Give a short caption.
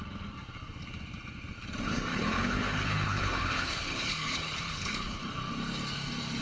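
Can-Am Outlander 450's fuel-injected single-cylinder engine running at low revs while the ATV floats in deep water.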